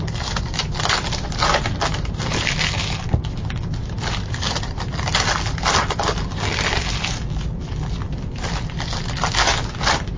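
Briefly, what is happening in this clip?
Trading cards being flicked and slid through a stack by hand, with foil pack wrappers crinkling: irregular bursts of rustling over a steady low hum.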